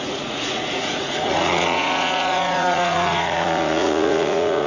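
Engine and propeller of a large radio-controlled model Piper Cub flying close overhead, getting louder about one and a half seconds in, then its pitch sliding down over a couple of seconds before holding steady as the plane goes past.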